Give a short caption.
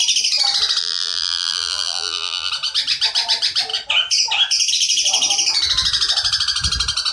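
Oriental dollarbird's harsh, rapid chattering call, a fast unbroken run of rasping notes.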